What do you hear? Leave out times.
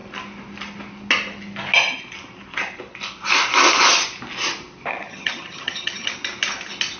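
Eating sounds: bites and chewing of crispy battered chicken, with wooden chopsticks clicking against a ceramic bowl, in short scattered bursts.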